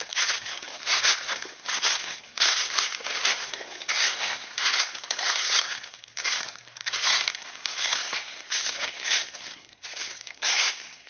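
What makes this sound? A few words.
footsteps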